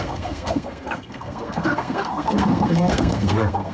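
A Muscovy duck being grabbed by hand among poultry: scuffling and short clattering knocks, with low cooing bird calls in the second half.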